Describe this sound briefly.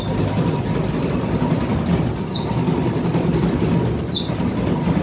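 A belt-driven bakery dough-rolling machine running with a steady mechanical rumble.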